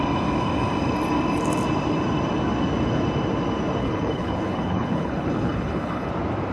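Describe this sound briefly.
Steady rumble of a large railway station.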